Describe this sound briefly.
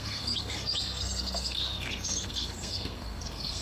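Small birds chirping over and over.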